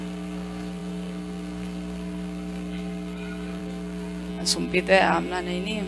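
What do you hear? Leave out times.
Steady electrical mains hum from a live sound system with electric guitars plugged in, holding one low tone with faint overtones.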